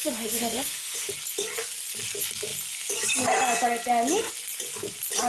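Sliced onions and green chillies frying in oil in a steel kadai, sizzling while a spatula stirs and scrapes them around the pan. A pitched sound comes twice, near the start and again about three and a half seconds in, and is the loudest thing.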